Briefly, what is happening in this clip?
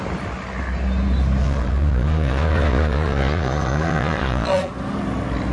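Diesel semi trucks passing on a highway with air horn honks.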